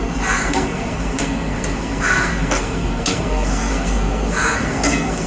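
Perforated steel spoon pushing cooked rice off a steel plate into a pressure cooker: short scraping swishes every second or two, with light metal taps and clicks as the spoon knocks the plate and pot rim.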